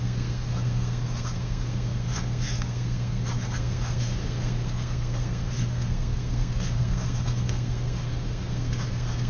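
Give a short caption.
Pencil writing on paper: faint, intermittent scratching strokes and small taps as equations are written out, over a steady low electrical hum.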